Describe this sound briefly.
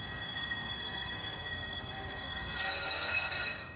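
A sustained high, metallic squeal made of several steady tones, like train wheels on a rail.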